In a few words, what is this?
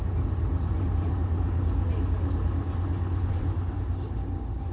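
bus engine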